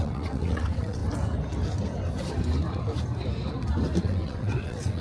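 Open-air flea market ambience: faint talk and chatter of shoppers around the stalls over a low, steady rumble.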